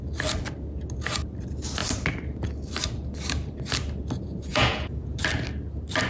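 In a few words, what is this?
knife chopping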